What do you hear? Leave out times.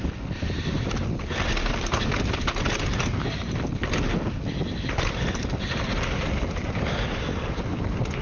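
Wind buffeting the microphone of a camera on a mountain bike descending fast, over the rumble of knobby tyres on a dry dirt trail, with frequent sharp knocks and rattles as the bike goes over bumps.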